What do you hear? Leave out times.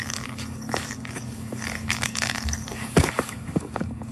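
Soft rustling and scattered light clicks as a tabby cat paws at and wrestles a yarn ball on a carpet rug.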